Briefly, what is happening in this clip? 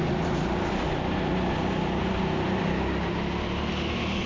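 Go-kart running at race pace, a loud continuous drone that rises and falls a little in pitch through the corners.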